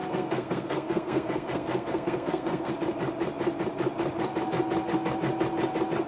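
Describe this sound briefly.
YOKO portable computerized embroidery machine running, the needle stitching rapidly in a fast, even rhythm over a motor whine.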